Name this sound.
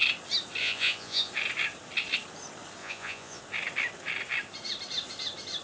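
bird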